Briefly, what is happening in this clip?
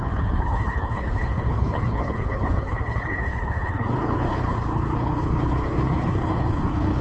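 CFMOTO CForce 600 ATV's single-cylinder engine running under way on a trail.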